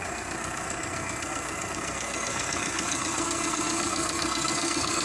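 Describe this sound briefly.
2014 VW Crafter's 2.0 TDI four-cylinder diesel engine idling, with the usual diesel clatter, heard from under the open bonnet.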